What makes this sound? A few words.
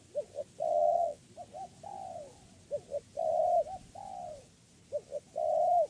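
dove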